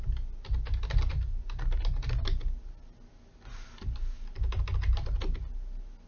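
Typing on a computer keyboard: quick runs of key clicks, each with a dull thud, in three spells with short pauses between.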